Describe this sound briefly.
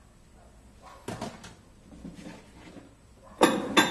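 Food containers being set onto the shelves of a pressed-wood kitchen cabinet: a few sharp knocks and clatters.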